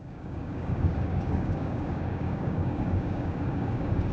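Steady low road rumble inside the cabin of a 2017 Chrysler Pacifica minivan driving along a paved road. It fades in over the first second.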